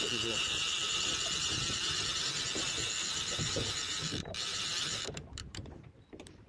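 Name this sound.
fishing reel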